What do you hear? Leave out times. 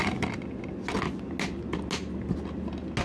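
Plastic DVD cases being handled and shown: irregular sharp clicks and knocks, sometimes two or three close together.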